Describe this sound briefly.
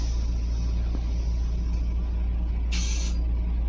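Railcar restroom toilet flushing.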